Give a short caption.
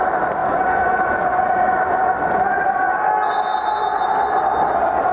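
Spectators shouting and cheering without a break, with a referee's whistle sounding short, high blasts several times.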